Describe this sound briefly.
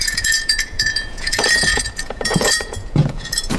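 Small metal pieces clinking and jangling in irregular bursts as dance regalia is handled and packed into a suitcase.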